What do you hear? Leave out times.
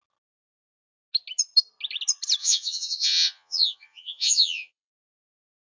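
European goldfinch singing: fast twittering phrases with rapid trills, broken by short pauses.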